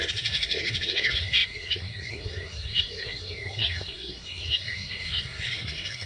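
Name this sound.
birds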